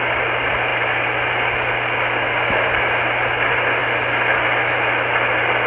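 Icom IC-R30 receiver tuned to 27.385 MHz lower sideband, putting out steady static hiss from its speaker with a low hum underneath. It is the open channel between CB sideband transmissions.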